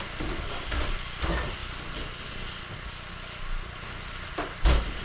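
Butter, brown sugar and banana sauce sizzling in a small frying pan on a gas burner, with a single sharp knock near the end.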